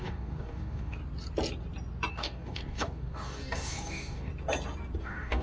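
Light, irregular metallic clicks and clinks of a spanner, nuts and washers as the mounting bolts of a truck lift-axle air bellows are fitted, over a low steady hum.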